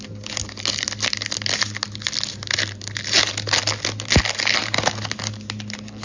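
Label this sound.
plastic sleeve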